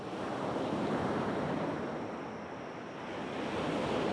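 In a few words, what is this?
ocean waves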